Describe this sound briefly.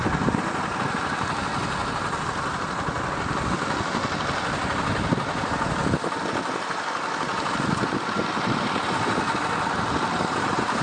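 Single-cylinder diesel engine of a walk-behind two-wheel tractor running steadily under load as it works through flooded paddy mud.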